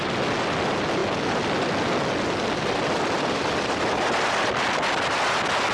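Steady wind noise rushing over the camera's microphone as a skydiver flies under an open parachute canopy.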